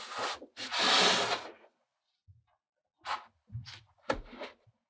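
Kinetic sand crunching and rustling as a hand squeezes and packs it into a plastic mould: two longer strokes, then three short scrapes in the second half, one of them starting with a light knock.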